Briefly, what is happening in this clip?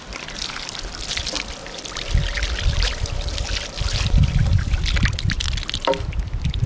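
Water from an old hand pump pouring and splashing over a running shoe held under the spout.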